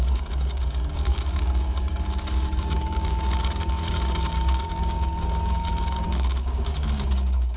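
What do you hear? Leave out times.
Onboard sound of a Caterham Seven race car's four-cylinder engine at racing speed, its revs climbing again and again through the gears.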